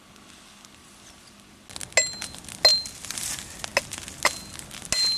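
Repeated sharp metallic clinks, each with a brief high ring at the same pitch, about one a second. They start about one and a half seconds in, after a quiet opening.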